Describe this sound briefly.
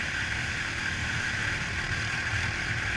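Racing kart's engine running at race speed, heard from the kart's own onboard camera.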